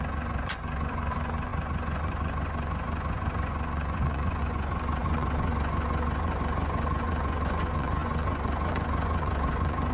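Massey Ferguson 375 tractor's diesel engine idling steadily, with a single sharp click about half a second in.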